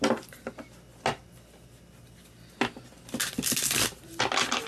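A deck of tarot cards being shuffled by hand: a few sharp card slaps, then a longer stretch of rustling shuffling in the second half.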